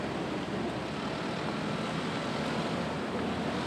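Steady street traffic noise, an even rush with no single distinct event standing out.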